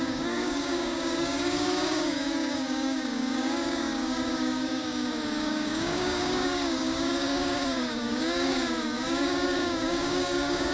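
Brushless motors and propellers of a TenTech Thug 250 FPV quadcopter, heard close from the onboard camera, whining steadily with the pitch wavering up and down as the throttle changes.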